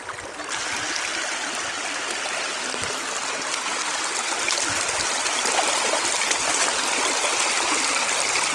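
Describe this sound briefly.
Shallow stream rushing and babbling over stones and small rapids, a steady, even water sound.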